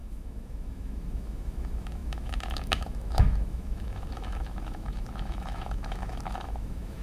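Stainless steel mousse ring being worked loose and lifted off a steamed rice cake: small clicks and scraping of the metal against the crumbly cake, with two sharper taps about two and a half seconds in, then a softer scratchy rasp.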